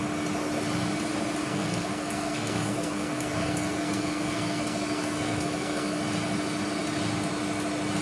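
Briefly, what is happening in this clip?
Mazak conventional lathe running under load with a steady hum, its tool turning the crown on the rim of a large spoked flat-belt pulley.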